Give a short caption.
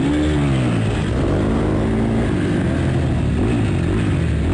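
Two-stroke motocross bike's engine running hard, close to the microphone, its pitch rising and falling again and again as the throttle opens and closes and the gears change.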